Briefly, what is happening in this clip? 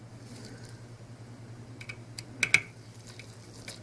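Light, sharp clicks of a small metal tool against the screws and metal frame of a disassembled Canon 6D camera body: one early.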